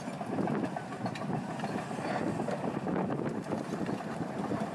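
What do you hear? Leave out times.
Crawler dozer's diesel engine running steadily under load as it tows a large disc plough through dry ground.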